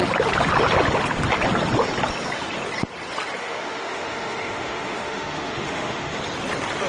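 Muddy river water splashing and sloshing around a wading fisherman's hands and legs as he works a cast net, settling into a steady rush of flowing water. A single sharp click about two and a half seconds in.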